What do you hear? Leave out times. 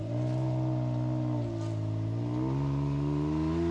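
Side-by-side UTV engine revving up and down over and over under heavy throttle as it works up an off-road obstacle, with the revs dropping sharply several times when the throttle is lifted.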